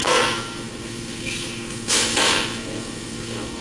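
Arrows being shot from bows: sharp snaps in quick pairs, two at the start and two more about two seconds in, each ringing briefly in a reverberant hall.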